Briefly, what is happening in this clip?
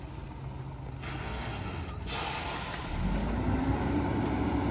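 Mack RD garbage truck's diesel engine running.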